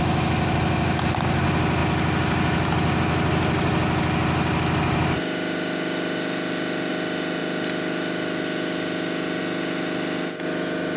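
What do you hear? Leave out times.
Irregular metal clinks and clatter of a motor rotor shaft, bearing and hand tools being handled on a workbench.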